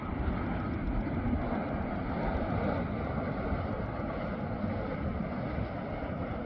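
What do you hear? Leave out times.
Jet engine noise from a Boeing 787 Dreamliner airliner on final approach.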